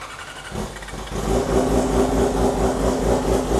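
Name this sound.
motorcycle engine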